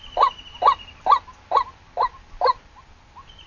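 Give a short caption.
White-breasted waterhen calling.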